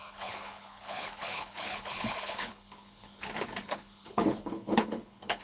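Arma Mojave 4S RC car, just switched on, giving short electric whirring bursts that waver in pitch over the first few seconds. From about halfway in, a run of knocks and clatter follows.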